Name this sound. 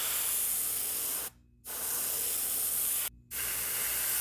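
airbrush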